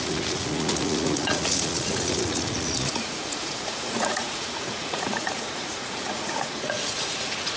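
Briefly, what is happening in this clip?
Food frying with a steady sizzle while it is stirred.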